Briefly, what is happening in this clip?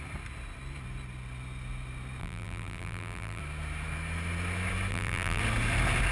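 BMW motorcycle engine running under heavy wind rush on the microphone.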